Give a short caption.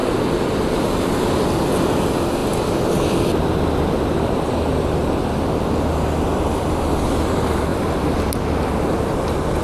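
Ocean surf breaking and washing up the beach close by: a continuous, even rush.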